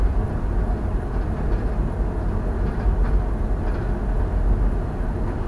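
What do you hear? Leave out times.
Steady low rumble of a bulk carrier under way, heard from its bridge: the ship's engine and hull vibration running evenly with no change.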